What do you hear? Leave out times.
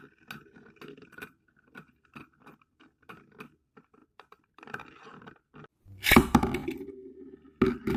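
Spinning Beyblade tops whirring on a plastic dish stadium, with many sharp clacks as they knock into each other and the rim.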